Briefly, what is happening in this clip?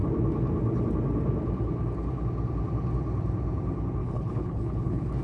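Truck cab interior while driving: a steady low engine and road rumble.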